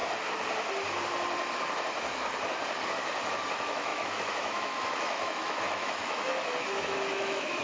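Taiwan Railway E1000 push-pull Tze-Chiang express passing through the station at speed without stopping: a steady rush of carriage wheels on the rails.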